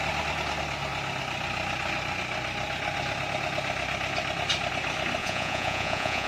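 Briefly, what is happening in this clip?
Small truck's engine running at a low idle.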